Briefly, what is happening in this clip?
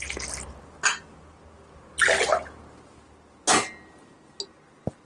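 Bourbon poured from the bottle into a steel jigger and tipped into a stainless shaker tin: two short splashes of liquid among a few sharp clinks of metal and glass.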